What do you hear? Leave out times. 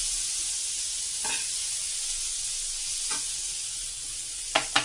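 Sweet corn kernels sizzling in a frying pan, with a steel spoon scraping and clicking against the pan at uneven intervals as the corn is stirred and scooped out.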